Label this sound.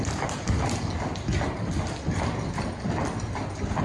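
horse hooves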